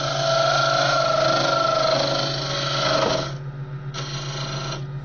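A steel lathe tool scraping into a small wooden ring spinning on a wood lathe, a hiss with a wavering whine, over the lathe motor's steady hum. The scrape stops about three and a half seconds in, and a shorter one follows a second later.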